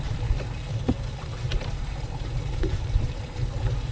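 Steady low rumble of a fishing boat on open water, with a few faint light knocks.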